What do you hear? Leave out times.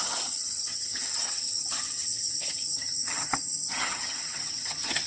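Steady high-pitched insect chorus, a continuous shrill drone.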